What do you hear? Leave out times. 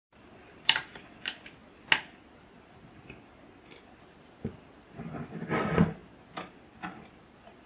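Scattered small metal clicks and taps of hand work: a screw being turned with a small hand tool and an aluminium bracket being handled against the front of an electric hand planer.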